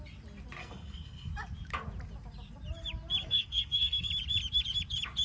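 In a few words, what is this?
duckling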